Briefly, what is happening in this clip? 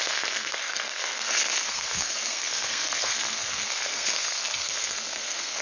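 Fish pieces sizzling in hot oil in a metal kadai: a steady frying hiss with small crackles and spits.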